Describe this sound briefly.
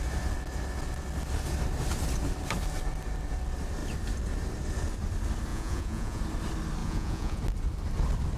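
A car engine running steadily, heard from inside the cabin, with blizzard wind rushing over the microphone.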